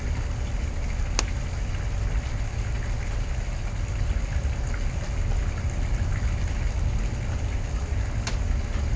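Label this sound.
background noise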